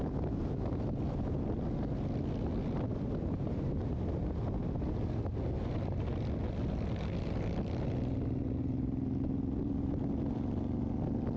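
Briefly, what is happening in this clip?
Cruiser motorcycle engine running steadily at road speed, with wind rushing over the microphone.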